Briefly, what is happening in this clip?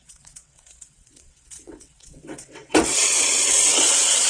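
Hot water poured into a hot steel kadai of roasted vermicelli and flattened rice.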